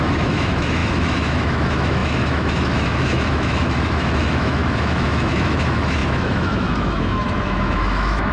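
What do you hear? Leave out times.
Cat D6H Series II bulldozer's six-cylinder diesel working hard as the blade pushes a load of rock and dirt.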